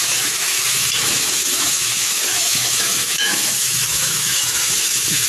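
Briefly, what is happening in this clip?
Turkey meat sizzling as it fries in a wok, stirred with a metal spatula that scrapes and clicks against the pan.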